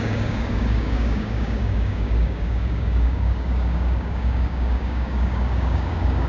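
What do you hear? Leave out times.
Motor vehicles passing on a residential street, several in turn over a steady low traffic rumble.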